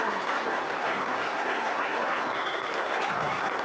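A large roomful of people applauding steadily, many hands clapping at once.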